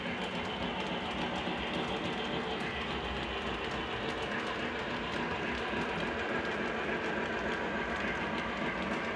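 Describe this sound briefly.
Lionel Santa Fe 3751 O-gauge steam locomotive model and its streamlined passenger cars running over three-rail track: a steady mechanical rumble with fine clicking from the wheels, growing slowly louder as the train nears.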